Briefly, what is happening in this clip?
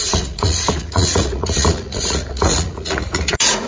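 Hand brush scrubbing a rusty table fan's wire guard and housing in rhythmic back-and-forth strokes.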